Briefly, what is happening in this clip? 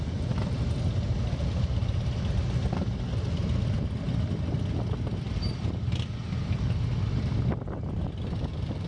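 A line of motorcycles, among them Harley-Davidson V-twin touring bikes, riding slowly past at low engine speed: several engines running together in a steady low sound.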